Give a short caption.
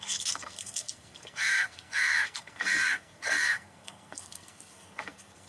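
A crow cawing.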